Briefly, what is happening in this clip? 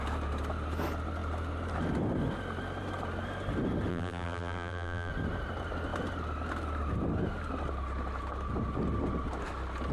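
Triumph Tiger 800's three-cylinder engine running steadily with a thin whine as the motorcycle rides down a rocky track.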